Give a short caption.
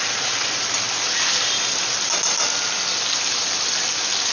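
Chopped tomatoes sizzling in hot oil in a metal kadai, stirred with a slotted spatula that clicks and scrapes against the pan now and then.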